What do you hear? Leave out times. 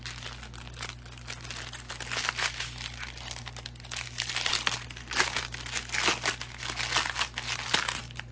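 Plastic packaging of a diamond painting kit crinkling and rustling as it is handled.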